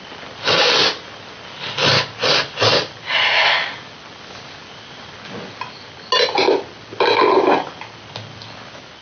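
A woman's short, noisy sniffs and breaths through the nose, one stronger burst about half a second in and a cluster of quicker ones near the end. She is trying to provoke a sneeze, and her nose is burning.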